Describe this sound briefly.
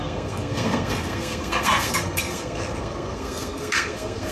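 A few sharp knocks or clatters.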